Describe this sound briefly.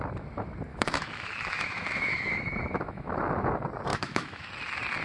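Fireworks display.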